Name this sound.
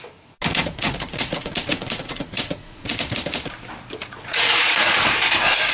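typewriter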